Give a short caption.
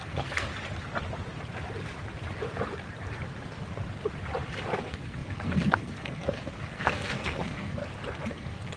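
Steady rush of rain and flowing river water, with irregular short splashes throughout.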